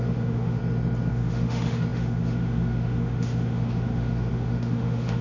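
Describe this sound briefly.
Steady low mechanical hum, with a few soft rustles as the glossy pages of a softcover book are turned by hand.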